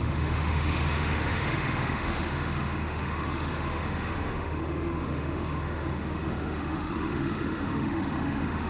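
Flatbed straight truck's diesel engine idling: a steady low drone with an even hiss over it.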